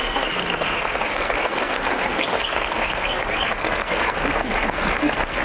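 Studio audience applauding steadily, with a few high whistles over the clapping.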